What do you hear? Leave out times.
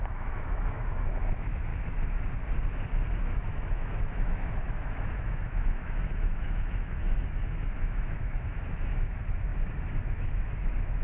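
Steady road noise of a car driving at city speed: a constant low tyre rumble mixed with wind noise.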